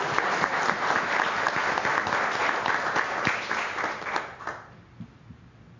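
Audience applauding: many hands clapping, which dies away about four and a half seconds in.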